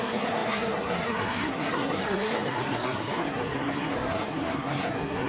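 Motorboat engine running steadily, a continuous drone with no let-up.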